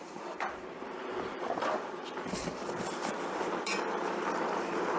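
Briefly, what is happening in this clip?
Chow mein noodles, chicken and vegetables frying in a pan as they are stirred and tossed together.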